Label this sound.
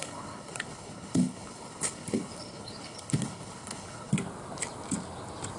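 high heels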